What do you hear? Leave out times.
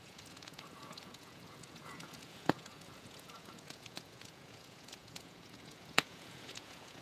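Wood fire crackling over a low hiss.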